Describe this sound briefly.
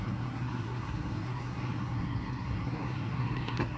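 An engine running at a steady speed, giving an even hum.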